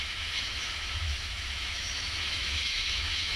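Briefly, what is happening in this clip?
Skis hissing and scraping over snow on a downhill run.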